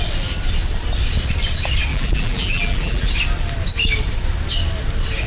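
Birds chirping in short repeated calls, mostly in the middle of the stretch, over a steady high-pitched whine; a single sharp click about two and a half seconds in.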